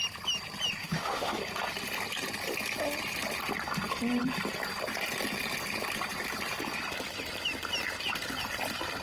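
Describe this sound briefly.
Water from a garden hose splashing steadily into a shallow tarp-lined pool.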